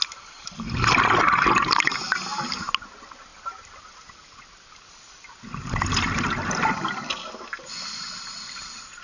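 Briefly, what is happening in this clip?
A scuba diver breathing through a regulator underwater.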